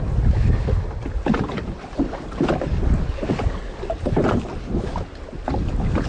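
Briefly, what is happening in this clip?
Wind buffeting the microphone and small waves slapping irregularly against the hull of a Sea-Doo Fish Pro personal watercraft, with no engine running.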